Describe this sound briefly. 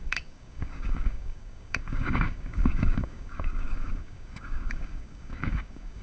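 A largemouth bass being reeled in on a baitcasting rod: repeated rustling handling noise with a low rumble and a few sharp clicks, while the hooked fish splashes at the surface.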